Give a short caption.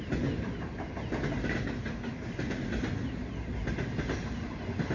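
Container freight train wagons rolling past: a steady rumble with the clatter of wheels over rail joints, and a thin high wheel squeal running through it.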